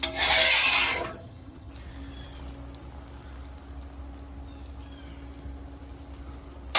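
Metal spatula scraping across the steel top of a Blackstone griddle, scooping up diced vegetables: one scrape about half a second in and another near the end, each about a second long, with a low steady background between.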